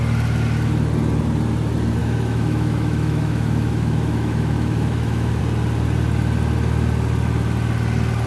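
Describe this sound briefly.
Cessna 172's piston engine and propeller droning steadily in flight, heard from inside the cabin.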